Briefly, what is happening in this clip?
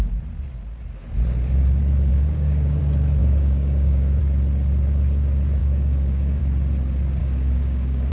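Bentley Continental GT's 6.0-litre twin-turbocharged W12 engine starting up.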